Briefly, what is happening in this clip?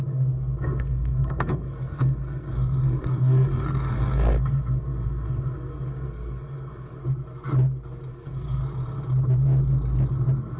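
UAZ running, heard from under the rear axle.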